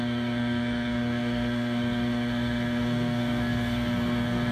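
Steady electrical-sounding hum with many evenly spaced overtones, holding one pitch and one level throughout; a generator that the uploader says was broken and being fixed.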